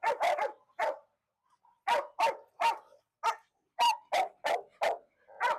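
Pitbull-type dog barking in a run of short, loud barks, about two or three a second, breaking off for about a second early on and then starting again.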